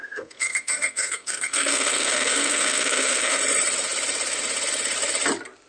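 A sewing machine stitching fast through tulle, running a long, large-stitch gathering seam. A few clicks come first, then about four seconds of steady, fast stitching that stops suddenly near the end.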